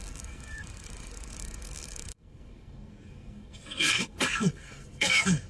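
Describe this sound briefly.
Steady low rumble of stationary road traffic in a jam, heard through a phone microphone.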